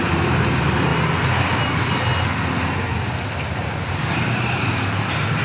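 Motorcycle and scooter engines running at low speed as the two-wheelers pull away, a steady low engine hum.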